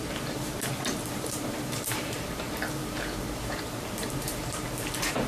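Close-up eating sounds: sparse, irregular soft clicks and crackles as shellfish shells are picked and peeled apart by hand, with chewing.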